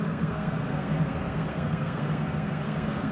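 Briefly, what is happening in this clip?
Steady running noise inside a Sapporo subway Tozai Line 8000-series car on its rubber tyres: a continuous low rumble and hum.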